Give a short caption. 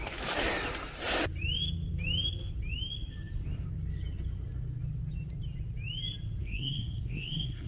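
Footsteps and rustling on a woodland path.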